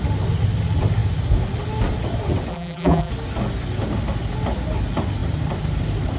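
Outdoor ambience: a steady low rumble with faint high chirps recurring every second or so, broken by one sharp knock about three seconds in.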